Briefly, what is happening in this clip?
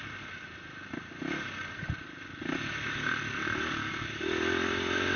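Dirt bike engine running under way, its note climbing several times as it accelerates through the gears, with the clatter of the bike over rough ground and a few sharp knocks from bumps.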